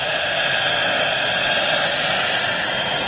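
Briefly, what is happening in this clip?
Turbine engine and rotors of a large radio-controlled scale Lama helicopter running in flight: a steady, loud high whine with rotor noise.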